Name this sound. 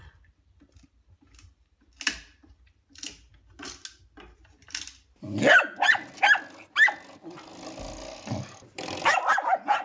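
dog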